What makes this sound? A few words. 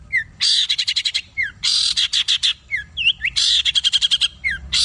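songbird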